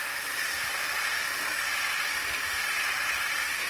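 Steady loud hiss of a 500-bar water jet mixed with abrasive, blasting against a steel panel to strip rust, concrete and old paint down to bare metal.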